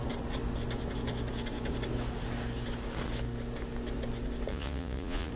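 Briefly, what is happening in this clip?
Small hand-held colouring tool scratching and rubbing on a paper page in short, irregular strokes.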